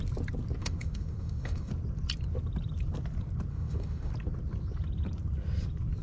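Steady low rumble of wind and water around a raft drifting at sea, with scattered small clicks.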